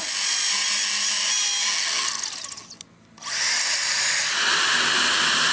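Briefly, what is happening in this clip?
Corded KPT impact drill boring into concrete and stone.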